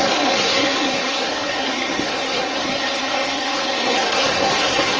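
Steady rushing outdoor ambience: an even hiss with no distinct events.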